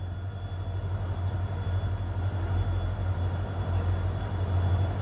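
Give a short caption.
Diesel freight locomotives working in multiple, led by an EMD WDG-4, approach and pass close by. The low engine drone grows steadily louder as they near.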